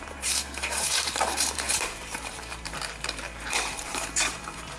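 Small printed cardboard box being opened by hand: the tucked flap worked loose and the carton folded open, with scattered papery scrapes and clicks, the sharpest just under four seconds in.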